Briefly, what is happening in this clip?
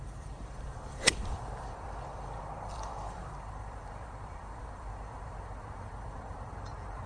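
A five-iron striking a golf ball.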